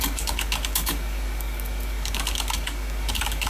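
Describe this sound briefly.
Steady touch typing at about 50 words per minute on a CM Storm QuickFire XT mechanical keyboard with Cherry MX Brown switches, thick PBT keycaps and soft O-rings: a fast run of keystroke clicks, with brief pauses now and then.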